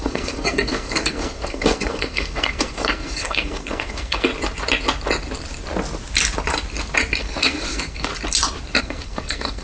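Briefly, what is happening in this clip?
Close-miked eating sounds: chewing, smacking and small wet mouth clicks of a crisp waffle filled with blueberry cream.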